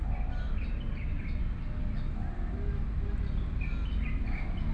中琉紀念公園, Hualien City - Sitting in the park
Traffic Sound, Birdsong, Elderly people are listening to the sound of radio programs, Junior High School Students
Please turn up the volume
Binaural recordings, Zoom H4n+ Soundman OKM II
Hualien County, Taiwan, February 2014